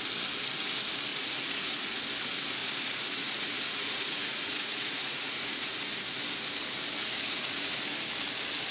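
Chicken pieces sizzling steadily in hot oil in a frying pan, with lime juice squeezed over them: an even, unbroken hiss.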